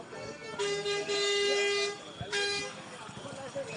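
A vehicle horn honking: one long blast of a little over a second, then a short second honk. Voices and street noise are underneath.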